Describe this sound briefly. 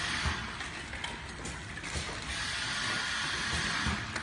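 Carton packaging machine running: a continuous mechanical clatter from its pocketed infeed conveyor and drive.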